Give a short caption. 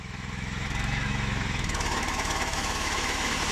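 Homemade band sawmill running and sawing through a Paulownia log.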